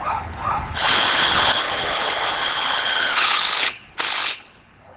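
Cordless drill driving a self-tapping screw into the metal tubing at a gate-frame corner. It runs steadily for about three seconds starting a second in, then gives one short burst near the end.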